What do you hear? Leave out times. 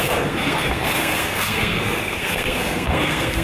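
Grappling wrestlers shifting and scuffling on foam gym mats over steady background room noise, with three short thumps.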